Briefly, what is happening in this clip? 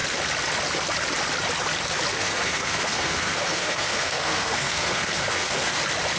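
River water flowing, a steady, even rush of moving water with no breaks or changes.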